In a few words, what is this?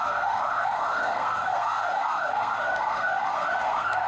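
siren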